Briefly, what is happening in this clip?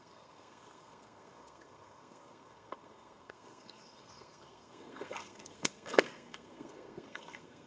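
Shallow rocky stream trickling steadily over stones.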